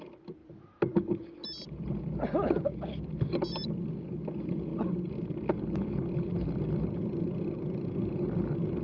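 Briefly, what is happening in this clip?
Wind rushing over a bicycle-mounted camera's microphone, with tyre noise on the road, as the bicycle sets off and picks up speed.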